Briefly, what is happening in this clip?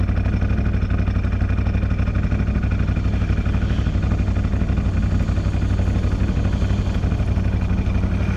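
Can-Am Outlander XMR 850 ATV's V-twin engine running under varying throttle while riding.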